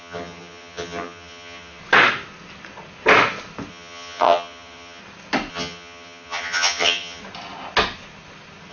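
Sharp metal knocks and clinks from the Fritsch Pulverisette 19 cutting mill's parts being handled and set in place by hand, with the motor off. There are about eight separate knocks, the loudest two about two and three seconds in, and a quick run of lighter clicks about seven seconds in.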